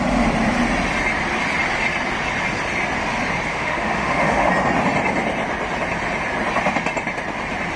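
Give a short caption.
Indian Railways passenger train of LHB coaches hauled by an electric locomotive passing close by at speed.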